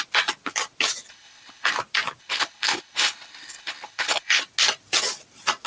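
A deck of tarot cards being shuffled by hand: a quick, irregular run of soft card flicks and clicks.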